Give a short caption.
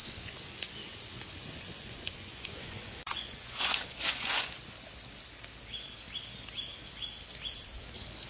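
Steady, high-pitched insect chorus, an even two-tone drone that never stops.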